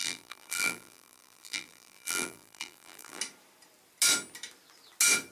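Blacksmith's hammer striking the hot head of a hand-forged nail held in a nail header on the anvil: four heavy blows a second or two apart, each with a short metallic ring, and lighter taps between, shaping a small pattern on the nail's head.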